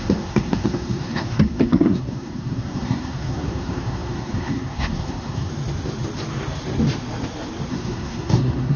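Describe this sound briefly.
A road wheel coming off a Toyota Land Cruiser's hub.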